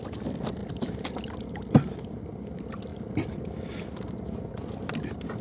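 Wet gill net being hauled and handled aboard a small wooden fishing boat: scattered knocks and clicks of net, floats and hull, with water dripping and splashing over a steady background noise. The sharpest knock comes about one and a half seconds in.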